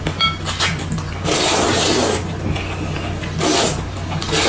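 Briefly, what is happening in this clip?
Noisy slurping of noodles and soup broth in repeated bursts, with chopsticks clicking against a glass bowl in between and a low steady hum underneath.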